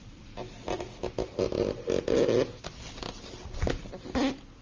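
Fingers rubbing and scraping on a cardboard box as it is handled and turned over. There is a string of short rustles and a few light clicks, which die away in the last half second or so.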